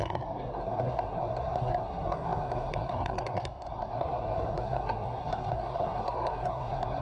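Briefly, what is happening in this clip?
Steady rush of wind and road noise picked up by a handlebar-mounted action camera on a moving road bike.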